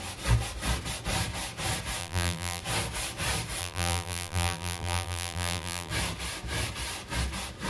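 Stiff-bristled scrub brush scrubbing back and forth on a non-skid boat deck, in rapid, regular strokes, working adhesive remover into old spray adhesive.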